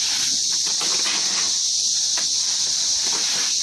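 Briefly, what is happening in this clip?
Hands smearing and pressing wet mud plaster onto a wall, a string of irregular scratchy rubs with a few sharp slaps and clicks. Under it runs a steady high-pitched insect chorus.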